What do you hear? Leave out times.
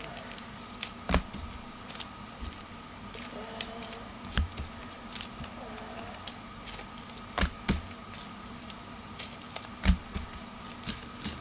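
Football trading cards being handled and shuffled.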